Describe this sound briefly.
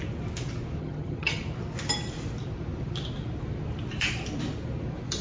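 Snow crab legs being snapped and their shells cracked by hand, heard as scattered sharp cracks and clicks.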